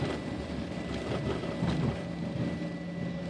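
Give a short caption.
Jet airliner cabin noise while rolling on the ground after landing: a steady rumble of the wheels and airframe with a steady high engine whine, heard from inside the cabin.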